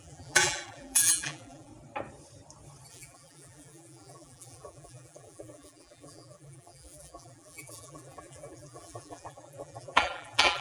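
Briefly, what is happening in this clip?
A spoon stirring lamb in broth in a stainless steel stockpot, clinking and scraping against the pot.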